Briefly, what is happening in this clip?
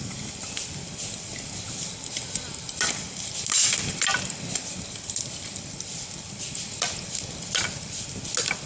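Open wood fire crackling: irregular sharp pops over a steady faint hiss.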